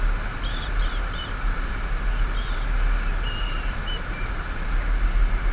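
Steady outdoor hiss over a low wind rumble on the microphone, with a few short, high bird chirps scattered through.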